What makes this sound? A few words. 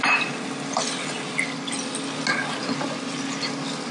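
spatula stirring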